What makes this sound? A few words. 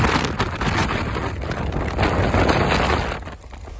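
wind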